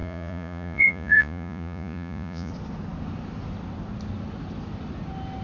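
Outdoor night ambience: a steady low hum, with two short, high chirps a little over half a second in.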